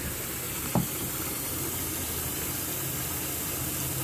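Steady hiss of moving water in an aquaponics fish tank, with one brief click about a second in.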